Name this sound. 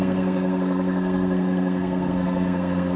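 car engine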